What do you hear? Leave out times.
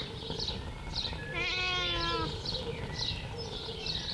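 Domestic ginger tabby cat meowing.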